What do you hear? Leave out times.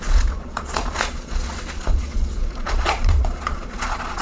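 Foil packs of hockey trading cards crinkling as they are handled and torn open, with scattered clicks of the cardboard box.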